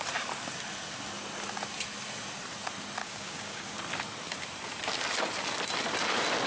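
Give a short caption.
Small wood campfire crackling under a cast iron skillet.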